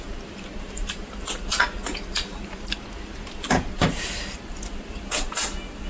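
Hand-eating sounds: fingers squeezing and mixing rice with mashed okra bhorta on a steel plate, making a string of small sticky, wet clicks, with a louder squish about three and a half seconds in. A couple of sharp mouth clicks come as the handful goes into the mouth near the end.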